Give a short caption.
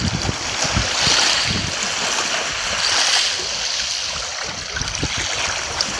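Small waves lapping and washing up a shingle beach.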